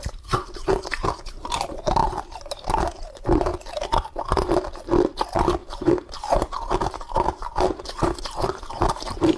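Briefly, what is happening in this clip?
Hard clear ice cubes crunched and chewed between the teeth, close up.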